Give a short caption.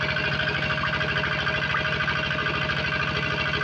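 Small engine running steadily with an even, rapid beat.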